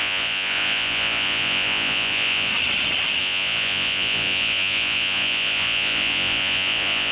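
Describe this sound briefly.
Freight train of railway tank wagons rolling past close by: a loud, steady rumble and hiss of steel wheels running on the rails.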